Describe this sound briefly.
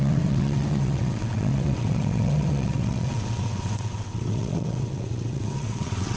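Dual-sport motorcycle engine running and revving as the bike rides through a shallow river, its pitch rising and falling, with water splashing.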